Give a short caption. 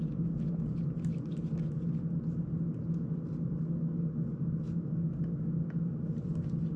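A steady low hum runs throughout, with scattered small clicks and ticks of a precision screwdriver and small drone parts being handled while a motor is unscrewed from a GEPRC CineLog 35 frame.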